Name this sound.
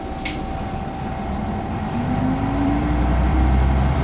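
diesel railcar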